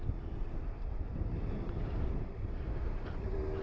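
Wind rushing over a motorcycle helmet microphone at steady highway speed, with the Honda CBR650F's inline-four engine and tyre noise running underneath.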